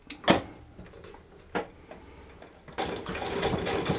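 Two sharp clicks, the first the louder, then about three seconds in a Singer 31K15 treadle sewing machine starts stitching through upholstery leather with a fast, steady mechanical clatter.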